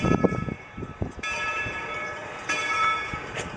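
Steam locomotive's bell ringing as the engine approaches: four strikes about 1.3 seconds apart, each ringing out and fading before the next.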